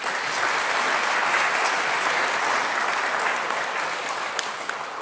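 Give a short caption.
Congregation applauding, swelling quickly and holding.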